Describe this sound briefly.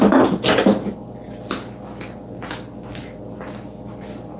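Handling noise on a worktable.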